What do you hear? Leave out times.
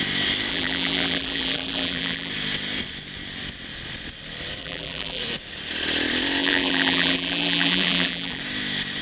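Dirt bike engine heard up close from the bike itself, its revs rising and falling again and again as the rider works the throttle along a dirt track.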